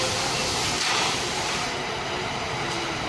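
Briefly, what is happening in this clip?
Factory floor noise.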